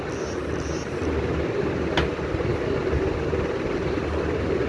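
Steady low rumbling background noise, with one short sharp click about two seconds in.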